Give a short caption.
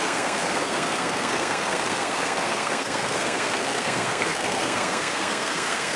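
Shallow mountain stream rushing steadily over rocks.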